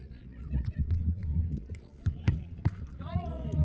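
Volleyball rally: the ball is struck several times with sharp slaps, the loudest about two and a half seconds in, and near the end a player lets out a long call that slowly falls in pitch.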